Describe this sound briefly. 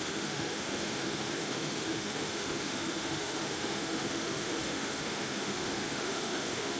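Multi-blade granite block cutter running, its large diamond-segmented circular saw blades cutting down into a granite block: a loud, steady machine noise with no breaks.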